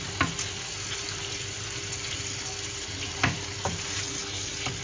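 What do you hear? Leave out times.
Chicken pieces in a splash of freshly added water sizzling in a frying pan as a wooden spatula stirs them: a steady hiss with a few sharp knocks of the spatula against the pan.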